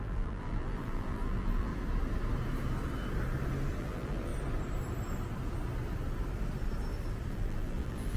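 Street traffic: a steady rumble of vehicle engines running and passing, with an engine hum that swells twice.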